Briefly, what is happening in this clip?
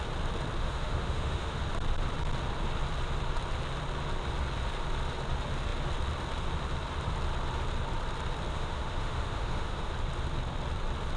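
Steady driving noise heard inside a vehicle on a rain-wet highway: a constant low engine and road rumble with an even hiss over it and no breaks.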